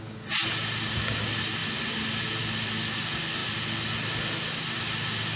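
Compressed air turned on through the flow regulator into the homemade evap smoke machine: a sudden loud burst about half a second in, then a steady hiss. The flow is still too low to register on the low-pressure gauge but can be heard.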